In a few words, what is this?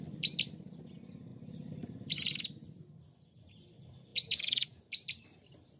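songbird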